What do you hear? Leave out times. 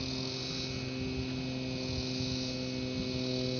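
A steady hum with several even overtones runs throughout.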